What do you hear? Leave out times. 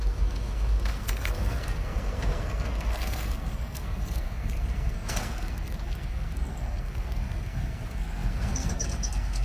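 Water sloshing and splashing around a person wading deeper into a river.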